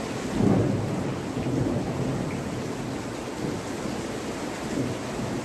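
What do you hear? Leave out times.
Heavy rain pouring steadily.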